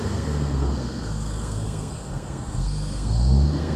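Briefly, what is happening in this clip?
Heavy diesel engine of an XCMG reach stacker running.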